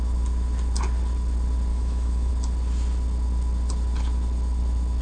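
Computer mouse clicking a few times, sharp single clicks about a second in, near four seconds and near the end, over a steady low hum in the recording.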